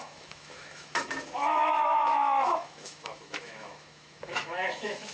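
A person's voice: a short call at the start, then one long held yell lasting about a second, with a few sharp clicks around it and a word or two near the end.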